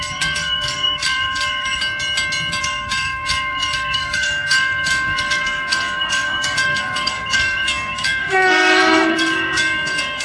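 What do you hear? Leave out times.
Level crossing warning bells ring steadily with a rapid even pulse.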